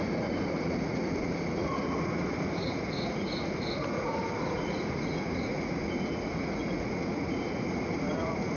Soundscapes > Nature
Night Crickets on a Quiet Road – Goa Ambience
Nighttime ambient sound recorded on a silent road in Goa, India. Crickets fill the air with a steady, natural rhythm. Peaceful and atmospheric—great for late-night rural or tropical scenes.
ambience, ambient, field-recording, nature